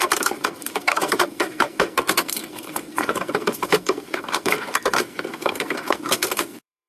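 Plywood shipping crate being pulled and broken apart by hand: a rapid, irregular run of cracks, creaks and clicks that cuts off suddenly near the end.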